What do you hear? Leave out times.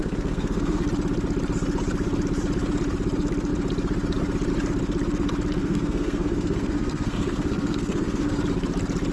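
Small Tohatsu outboard motor running steadily at low trolling speed, its note holding even throughout.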